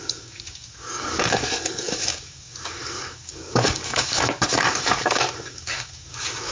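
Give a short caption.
Crinkling and rustling of an MRE entrée's foil retort pouch as a spoon scrapes the food out of it, in irregular clusters with short pauses.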